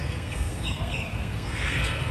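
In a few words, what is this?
animal calls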